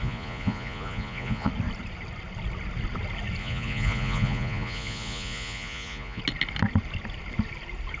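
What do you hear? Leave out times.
Water trickling and dripping in a cave.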